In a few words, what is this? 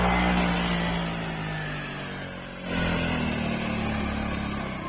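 motorcycle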